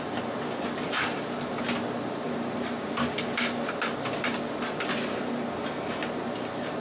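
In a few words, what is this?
food handling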